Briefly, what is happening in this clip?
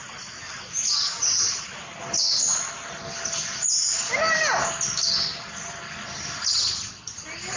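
Small birds chirping faintly in short, high calls, repeated irregularly throughout.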